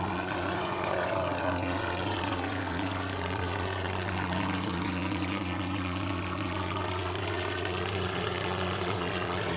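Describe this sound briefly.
Portable thermal fogging machine running continuously with a loud, steady, low-pitched drone while it sprays insecticide fog.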